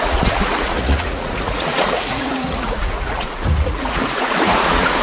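Small waves washing on a sandy shore, with wind rumbling on the microphone.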